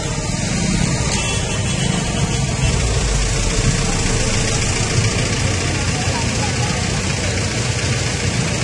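Outdoor street sound: a steady wash of noise with a vehicle engine running and indistinct voices in the background.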